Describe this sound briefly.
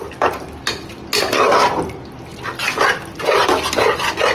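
Metal spoon clattering and scraping against a cooking pot as food is stirred, in quick irregular strokes.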